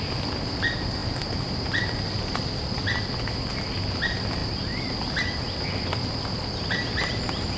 水上巷, 埔里鎮桃米里, Taiwan - In the bamboo forest
In the bamboo forest, birds sound, water droplets
Zoom H2n MS+XY
21 April 2016, ~06:00